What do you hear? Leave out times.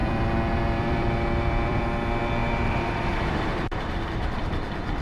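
Simson moped's two-stroke single-cylinder engine running at a steady speed while riding. Its tone holds level.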